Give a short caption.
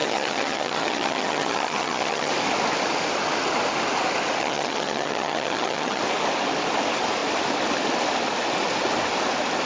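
A small, rocky mountain creek rushing over stones in a shallow riffle: a steady, even sound of running water.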